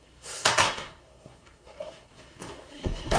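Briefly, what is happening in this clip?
A few household knocks and rustles of objects being handled.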